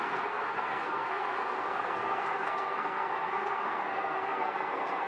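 A machine running steadily, with a few faint knocks as wooden blocks are set onto a wooden cassava press.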